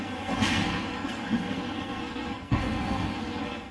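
A pause in speech: quiet room tone with a faint steady hum, and a single soft thump near the three-second mark.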